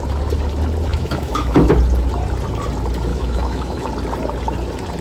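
Mutton and tomato gravy cooking in a large aluminium pot: a steady bubbling hiss with a low rumble under it. About one and a half seconds in there is a brief louder sound.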